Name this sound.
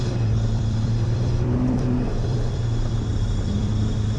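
vehicle engine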